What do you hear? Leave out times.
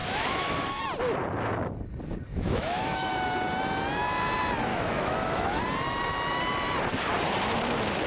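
Onboard audio of a 5-inch FPV freestyle quadcopter in flight. Its Cobra 2204 2300KV brushless motors whine over heavy wind noise, and the pitch rises and falls with the throttle.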